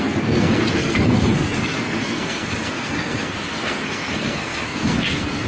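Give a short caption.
Heavy rain falling on wet gravel, a steady hiss of drops.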